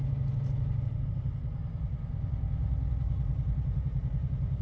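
Diesel semi truck hauling grain trailers, its engine running at low road speed with a steady low rumble; the engine note drops a little over a second in.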